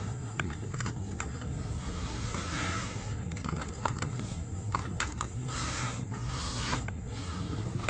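Hands crumbling and rubbing ash in a large basin: gritty scraping and rustling with scattered small clicks, irregular in pace, over a steady low rumble.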